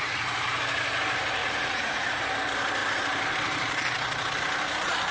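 Fire engine's diesel engine idling steadily.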